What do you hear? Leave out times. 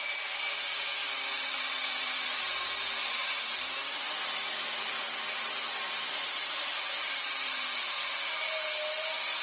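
2x72 belt grinder, driven by a 3 hp three-phase motor, grinding steel: a continuous, loud abrasive hiss of the belt biting the metal over the motor and belt running at high speed.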